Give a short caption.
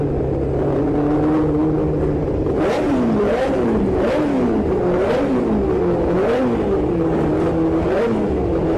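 1974 Hesketh 308's Cosworth DFV V8 engine heard onboard at racing speed, its pitch climbing as it revs and dropping sharply at each gear change, over and over as the car accelerates and brakes.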